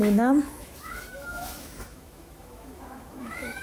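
A woman's voice holding a drawn-out word that ends about half a second in, then faint short voices in the background, once about a second in and again near the end.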